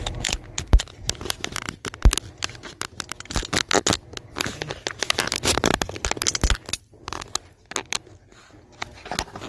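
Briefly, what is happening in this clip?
Handling noise of a smartphone.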